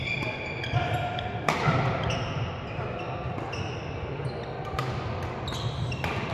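Badminton doubles rally on an indoor court: shoes squeaking on the court floor again and again, with several sharp racket hits on the shuttlecock, over a low murmur of voices in the hall.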